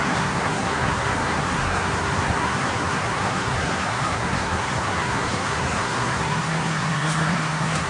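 Steady rain falling on wet pavement and leaves, an even hiss with faint scattered drop ticks. A faint low hum joins about six seconds in.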